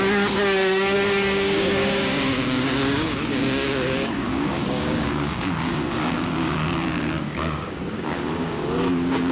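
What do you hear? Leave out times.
Several motocross bikes revving hard and easing off as they ride and jump, their engine notes overlapping and rising and falling in pitch.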